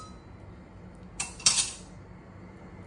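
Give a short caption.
Metal kitchen tongs clinking: a quick run of about six sharp metallic clicks with a brief ringing tone.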